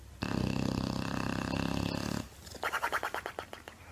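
English bulldog snoring in its sleep: a long rasping snore of about two seconds, then a shorter fluttering breath of quick pulses.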